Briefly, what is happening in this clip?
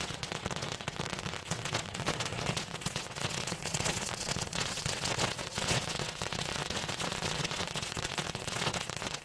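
A Blackhawk helicopter ground-novelty firework burning on concrete. It hisses loudly in two bursts as it throws sparks.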